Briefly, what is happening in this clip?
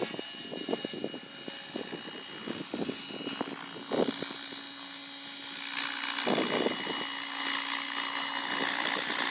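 700-size radio-controlled helicopter in flight.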